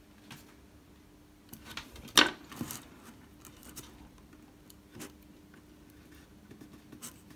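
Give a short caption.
Sparse sharp clicks and snips of a small hand tool working wire at the metal lugs of a guitar's three-way blade switch.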